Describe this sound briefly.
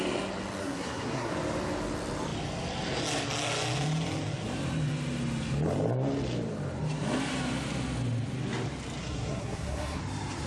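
Modified cars' engines running and revving as they drive off one after another.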